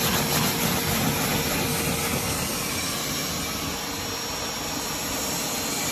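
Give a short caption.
Vacuum cleaner running steadily with a thin motor whine, its hose nozzle sucking dirt off a car's rubber floor mat.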